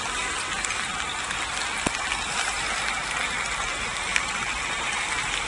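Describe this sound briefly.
Steady hiss of rain and running water on a wet street, with scattered faint ticks.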